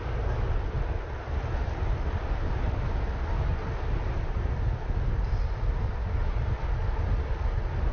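Wind rumbling over the microphone of a camera on a moving bicycle, mixed with tyre noise on tarmac: a steady, loud noise heaviest in the low end. It cuts to silence for a moment near the end.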